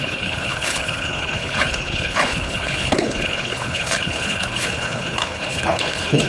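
Baseball pitch smacking into a catcher's mitt, one sharp pop among a few lighter knocks, over a steady hiss.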